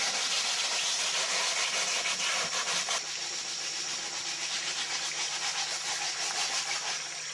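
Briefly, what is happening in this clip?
Tropical rainforest ambience dominated by a dense insect chorus: a steady high whine over a fast, rasping pulse.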